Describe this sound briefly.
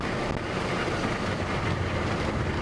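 Car driving on a wet dirt road, heard from inside the cabin.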